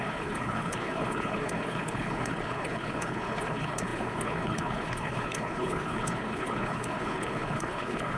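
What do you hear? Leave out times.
A radio jamming signal playing from a radio receiver: a steady buzz made of several held tones.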